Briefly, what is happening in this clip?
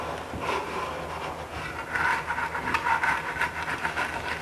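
Flat trowel scraping and rubbing over Kerdi waterproofing membrane on a wall in repeated strokes, with a few sharper scrapes, pressing the excess thinset mortar out from under the membrane.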